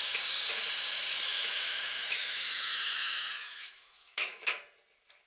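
Electric heat gun blowing hot air with a steady, loud hiss, heating the glue that holds a speaker cable in the cabinet. It is switched off a little under three and a half seconds in and dies away, and two sharp knocks follow.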